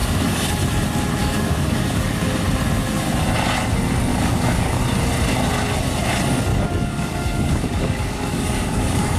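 Air-ambulance helicopter with a fenestron tail rotor running on the ground: a steady turbine sound with the fast chop of the turning main rotor.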